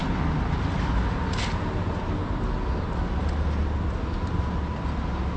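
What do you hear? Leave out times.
City street ambience: a steady low traffic rumble with a faint steady tone over it, and a few scattered light clicks.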